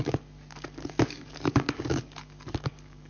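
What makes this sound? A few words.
ice chewing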